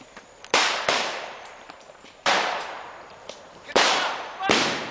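Blank gunshots from reenactors' rifles, five or so single shots at uneven intervals, each sharp crack trailing off over about a second.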